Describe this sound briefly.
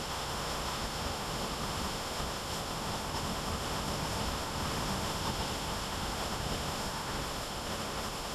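Loud, dense wall of noise from many video soundtracks played over one another at once, so that no single sound can be picked out.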